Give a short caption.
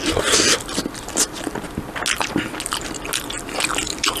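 A person chewing and biting a hot-sauce-drenched chicken wing close to a microphone.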